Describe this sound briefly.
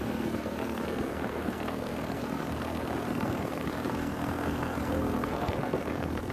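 Honda Vario scooter's single-cylinder engine running steadily under load on a steep uphill climb, with wind rushing over the microphone.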